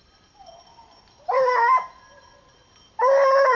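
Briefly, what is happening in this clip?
A young Griffon bleu de Gascogne hound baying: a few long wavering howled calls.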